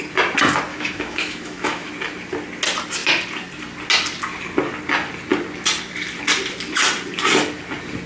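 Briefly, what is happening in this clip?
A person eating chicken with his fingers, with irregular wet mouth clicks and smacks and occasional clinks of a fork on a plate.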